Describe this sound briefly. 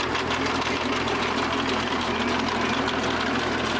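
Nuffield tractor engine running steadily as it pulls a potato lifter along a drill, lifting the crop.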